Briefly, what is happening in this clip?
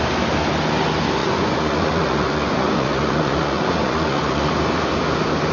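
Steady low machine hum under a constant rushing noise.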